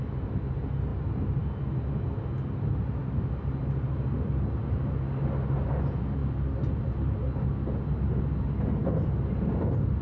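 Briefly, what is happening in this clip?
Running noise inside a JR West 681-series express motor car (MoHa 681) at speed.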